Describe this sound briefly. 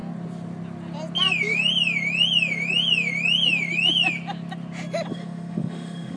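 Car alarm siren sounding.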